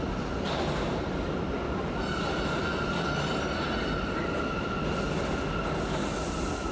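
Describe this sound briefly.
R179 New York City subway train pulling out and running past along the platform: a steady rumble of wheels on rail with a steady high-pitched squeal throughout.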